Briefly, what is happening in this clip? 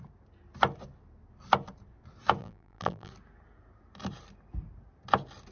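Chef's knife slicing bell pepper, onion and zucchini on a plastic cutting board: sharp taps of the blade striking the board at uneven intervals.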